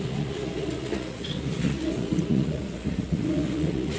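SMRT C751B electric train heard from inside the car as it pulls out of a station and gathers speed: a steady low rumble of wheels on rail with a faint whine from the traction motors.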